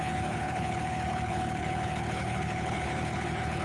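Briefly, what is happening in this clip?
Abra water taxi's inboard diesel engine running steadily, heard from on board the boat, with a steady high hum over the engine's low drone.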